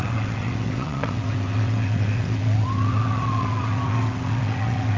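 A steady low engine hum, with a single siren wail about three seconds in that rises quickly and then slowly falls in pitch.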